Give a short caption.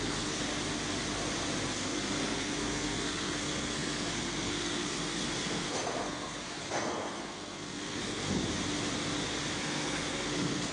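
Circular saws of a Wravor sawmill cutting line running and cutting timber: a loud, steady saw noise with a held hum.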